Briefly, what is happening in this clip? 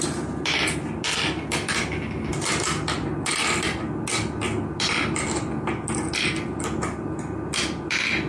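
Glass marbles dropped one by one into the pits of a wooden gurpale (mancala) board as the pieces are sown around it.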